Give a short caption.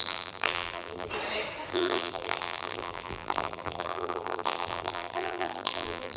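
Badminton rackets striking shuttlecocks in rallies on several courts, giving many sharp, irregular hits, over indistinct chatter echoing in a large sports hall.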